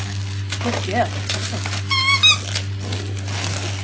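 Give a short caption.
Christmas wrapping paper rustling and tearing as dogs nose and pull at a wrapped present, in many small scattered crackles.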